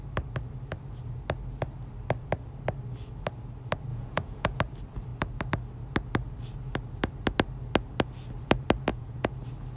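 Stylus tip tapping on a tablet's glass screen during handwriting: irregular sharp ticks a few times a second, over a steady low hum.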